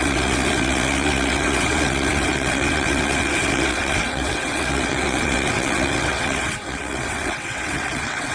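Tracked rotary snowblower's engine running steadily under load as it cuts through deep snow and throws it out of the chute, cutting off suddenly just after.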